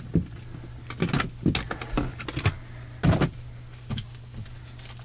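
Scattered light clicks and taps as a bar magnet is handled on a magnetic stamping platform, with one sharp clack a little over three seconds in.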